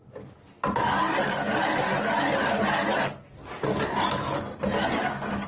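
A long-handled spoon scraping and stirring thick saag against the bottom of an aluminium pot. It comes as one long scraping stretch followed by two shorter strokes.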